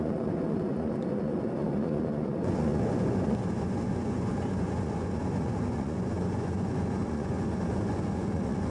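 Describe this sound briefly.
Steady cabin noise inside an Embraer ERJ-145 regional jet: an even drone from its rear-mounted Rolls-Royce AE3007 turbofans and the airflow, heard while on approach with the flaps extended.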